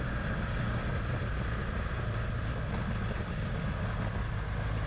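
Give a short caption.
Motorcycle engine running at speed, its note rising and falling with the throttle, heard from a bike-mounted camera with steady wind noise on the microphone.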